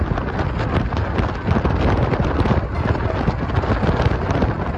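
Wind buffeting the microphone of a moving scooter: a loud, rough rush with a heavy low rumble.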